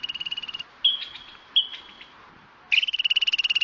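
A xerus (African ground squirrel) call: a high-pitched, rapidly pulsed chirping trill, broken by two short chirps about one and two seconds in, then starting again near the end.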